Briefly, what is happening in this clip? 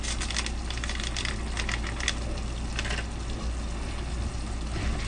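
Pan gravy simmering faintly in a skillet, a low steady bubbling and sizzle.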